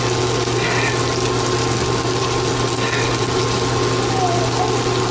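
Sausage patties frying in a nonstick pan on an induction cooktop: a steady sizzle over a low, even hum.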